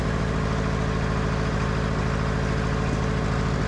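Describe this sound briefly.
John Deere 1010 crawler's diesel engine running steadily while the loader bucket is raised and lowered.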